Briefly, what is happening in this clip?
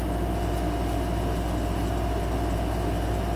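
A steady machine hum with a constant pitched whine over it, unchanging throughout.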